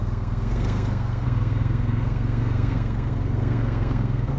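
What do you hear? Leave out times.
Four-wheeler (ATV) engine running steadily as it drives through snow, towing a trailer that packs down the trail. It is heard mostly from on board, and the engine note shifts abruptly a few times.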